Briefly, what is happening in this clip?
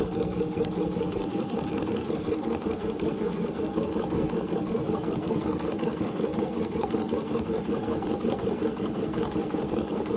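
Domestic Bernina sewing machine stitching steadily at speed, a continuous rapid needle rhythm as it free-motion quilts along the edge of a ruler.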